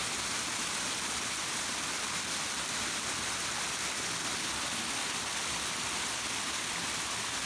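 Steady rushing of water pouring over a small waterfall: an even, unbroken hiss.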